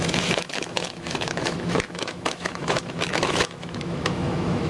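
Plastic bag of shredded cheese crinkling and rustling as handfuls are sprinkled over the casserole, stopping about three and a half seconds in.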